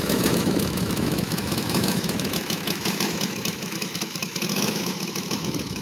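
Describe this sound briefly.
Saito FA-60R3 three-cylinder four-stroke radial glow engine running in a model Bearcat plane.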